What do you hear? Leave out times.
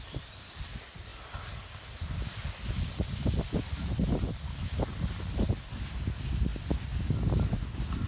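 Snow hissing and crunching under a person glissading seated down a slope of soft, rotten spring snow, with a heavy rumble on the microphone.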